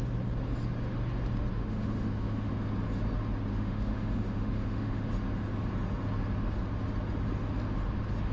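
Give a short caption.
A car's engine and tyres on a wet road, heard from inside the cabin as a steady rumble.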